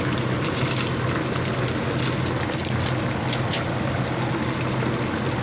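Soy-and-vinegar braising liquid simmering around pork steak in an aluminium wok, with a few small pops and crackles of bubbling over a steady low hum.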